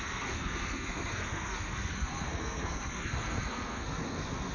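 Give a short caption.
Hurricane-force wind and driving rain in a steady, unbroken rush, with heavy wind buffeting on the phone's microphone.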